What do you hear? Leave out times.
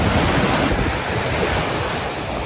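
Surf breaking and washing up the beach, with wind buffeting the microphone.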